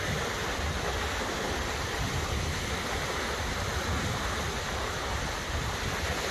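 Surf washing onto a sandy beach in a steady rush, with wind buffeting the microphone in a low rumble.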